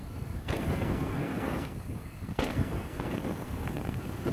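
Wind buffeting the microphone while a Stevens E-Inception e-mountain bike rolls down a flow trail, the bike rattling over the ground, with two sharp knocks, one under a second in and one past the middle.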